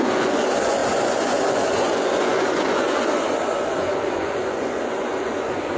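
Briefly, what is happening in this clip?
Compact hair dryer with a brushless motor running, a steady rush of blown air.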